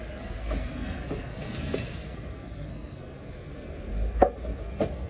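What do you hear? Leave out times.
Footsteps climbing a construction-site staircase.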